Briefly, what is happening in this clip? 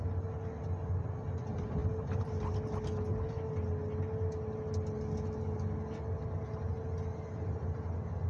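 John Deere 1910G forwarder running steadily, a low diesel drone with a steady high whine over it, heard from inside the cab. A few faint clicks come through.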